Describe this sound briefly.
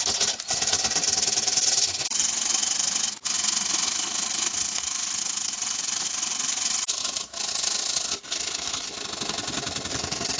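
Sandpaper rubbing hard against the bare metal body of a model ambulance in quick scraping strokes.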